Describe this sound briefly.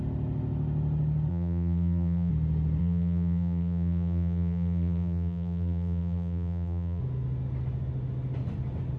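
Diesel engine of a Tosa Kuroshio Railway 9640 series railcar droning steadily under the cabin floor as the train runs.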